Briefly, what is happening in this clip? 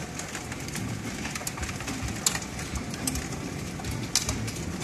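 Hail storm on a wooden deck: a steady hiss of heavy rain broken by scattered sharp ticks of hailstones striking the boards and patio furniture.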